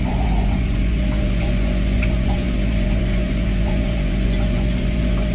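Steady low electrical hum with a faint hiss, broken only by a few tiny faint ticks.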